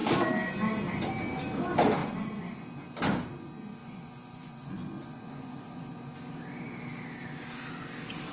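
Sliding passenger doors of a JR West 223 series electric train closing, with three sharp thuds over the car's steady hum. Near the end a faint gliding whine comes in from the Hitachi IGBT-VVVF inverter as the train starts to pull away.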